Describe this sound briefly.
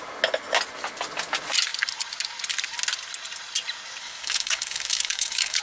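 Plywood panels and strips being handled and laid on a metal table saw top, with irregular sharp knocks and clatters of wood on wood and metal; later, bricks being set down on the boards with hard knocks.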